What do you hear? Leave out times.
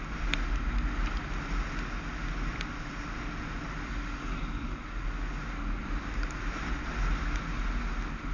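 Dual-sport motorcycle running on a dirt and gravel track, heard from on the bike.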